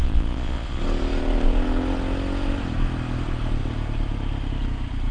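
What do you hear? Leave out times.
Dirt bike engine revving up and down again and again as the throttle opens and closes.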